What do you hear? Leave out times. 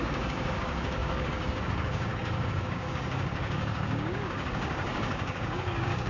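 Motor-driven sugarcane juice press running with a steady hum, its steel rollers crushing stalks of cane as they are fed through by hand.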